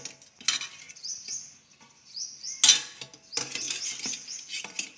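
A steel spoon scraping and clinking against a stainless-steel container and plate as food is spooned out, with a sharp clink about two and a half seconds in and a run of clinks just after.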